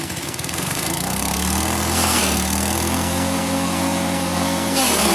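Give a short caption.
Small stationary engine driving a multipurpose forage chopper (chaff cutter), running steadily.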